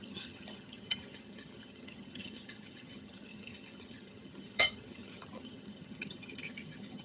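A single sharp clink of tableware about four and a half seconds in, with a fainter tick about half a second in, over a low steady background hum.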